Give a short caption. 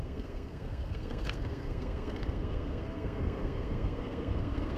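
Steady rumbling wind and road noise of a bicycle ride along a street, with a couple of short clicks.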